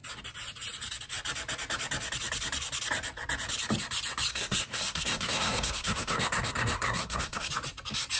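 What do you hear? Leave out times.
Black felt-tip marker scribbling quickly back and forth on a paper plate to fill in a large solid spot: a dense run of rapid scratchy strokes.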